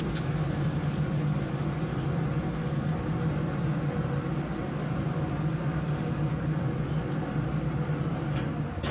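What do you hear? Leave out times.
Steady hum from a Traeger pellet grill running with its lid open, a few light clicks of tongs.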